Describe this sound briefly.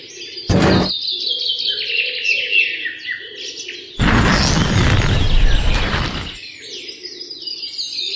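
Small birds chirping over and over, with a few brief rushing noises.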